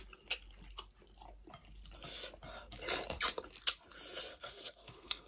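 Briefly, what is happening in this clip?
Close-miked eating: wet, smacking chewing and lip clicks from two people, with soft squishes of food as they mix and pick it up from their plates by hand.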